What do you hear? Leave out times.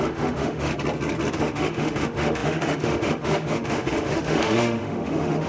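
Chevrolet Camaro V8 idling steadily through freshly installed 1 7/8-inch long-tube headers.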